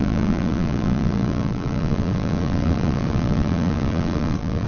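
John Deere 8440's six-cylinder turbo diesel engine running steadily in the first minute after a cold start, heard from inside the cab.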